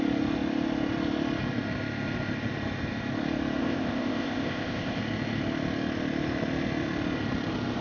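Yamaha TW200's single-cylinder four-stroke engine running as the bike rides along a trail, its note easing off twice and picking back up in between.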